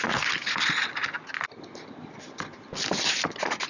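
Clear plastic sticker sheet and paper rustling and crackling as stickers are peeled off and pressed onto a journal page. There is a sharp click about one and a half seconds in, a short pause, and another brief rustle near three seconds.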